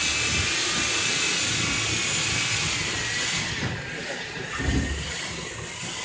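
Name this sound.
electric motor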